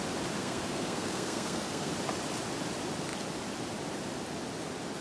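A steady, even hiss that eases slightly toward the end, with a couple of faint ticks.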